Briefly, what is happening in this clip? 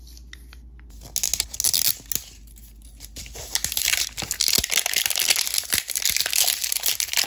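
Clear plastic shrink-wrap being torn and peeled off an L.O.L. Surprise toy ball, crackling and crinkling in quick spurts.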